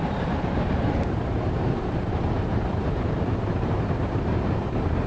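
Steady low rumble of outdoor city street noise, traffic and wind on the microphone, with no clear individual events.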